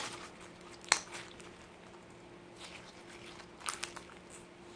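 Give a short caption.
Glitter-filled clear slime squeezed and stretched by hand, giving scattered sticky clicks and crackles.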